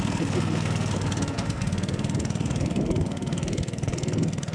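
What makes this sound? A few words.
go-kart engine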